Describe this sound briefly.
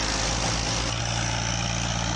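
Massey Ferguson 240 tractor's three-cylinder diesel engine running steadily while it pulls a heavily loaded sugarcane trolley across a field.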